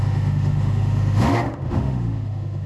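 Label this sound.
car engine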